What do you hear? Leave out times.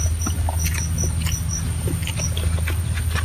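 Soft clicks and mouth sounds of someone eating barbecued chicken and rice by hand, over a small creature's high-pitched chirping.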